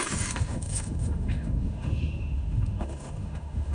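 Metallic jangling and clinking for about the first second, fading into a low rumble with a faint steady high tone.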